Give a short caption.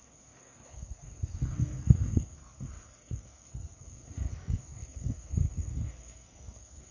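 Steady high-pitched chorus of insects, crickets among them.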